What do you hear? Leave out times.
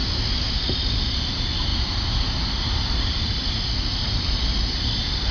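Steady chorus of night insects, a continuous high buzz over a low background rumble.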